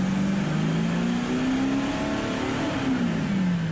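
Audi SQ5's 3.0-litre twin-turbo V6 diesel running hard on a chassis dyno: the engine pitch climbs for about two and a half seconds, then falls away over the last second.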